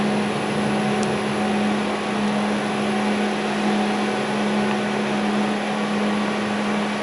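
Steady electrical hum: one low even tone with a faint high whine and a hiss over it, from running electrical equipment.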